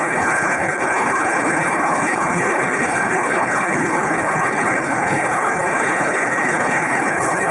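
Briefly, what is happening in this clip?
Helicopter cabin noise: the steady turbine whine and rotor drone of a pilot-transfer helicopter heard from inside.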